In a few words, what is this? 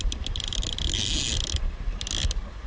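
fishing reel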